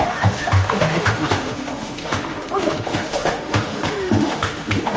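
Small dogs paddling in a hydrotherapy pool, the water splashing and sloshing in irregular quick splashes.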